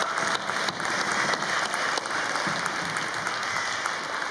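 Audience applauding, a dense patter of hand claps that slowly tapers off.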